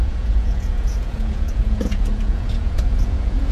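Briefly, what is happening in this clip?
Isuzu Elf campervan's diesel engine and road noise heard from inside the cab while driving a broken-up road: a steady low rumble, with the engine pitch rising and falling several times as it revs through the gears and scattered knocks and rattles from the rough surface.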